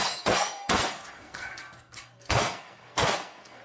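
Open-division 9mm major race pistol firing a quick string of three shots, then two more after a pause of a bit over a second. Steel targets ring after the hits.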